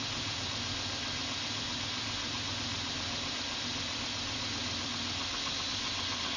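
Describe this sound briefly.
KMG 2x72 belt grinder running steadily, its abrasive belt grinding a forged steel railroad-spike steak turner held against it. There is a continuous hiss with a low motor hum that shifts a little in pitch from time to time.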